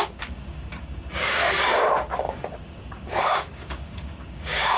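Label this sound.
scribe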